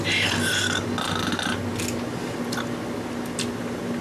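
Soft breathy noise over the first second or two, then a few faint clicks as a forkful of food is lifted to the mouth, over a faint steady hum.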